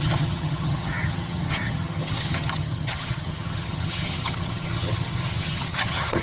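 Hands crushing and crumbling dry cement-sand clumps in a bucket: gritty crunching and crackling, with one sharp crack about six seconds in, over a low steady hum.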